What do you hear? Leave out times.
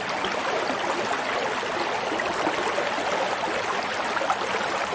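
Water flowing and trickling steadily, an even bright wash with fine crackle and no deep rumble.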